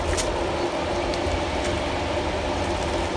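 A steady machine hum, with a couple of light clicks just after the start.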